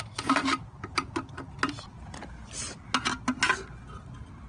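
A quick, irregular series of sharp clicks and light knocks, in two clusters, from hard objects being handled, with one short hiss a little before the three-second mark.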